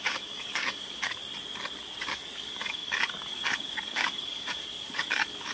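Night insect chorus: a steady high trill with a faster, pulsing buzz above it, continuous throughout. Through it come short, irregular clicks and cracks, several a second at times.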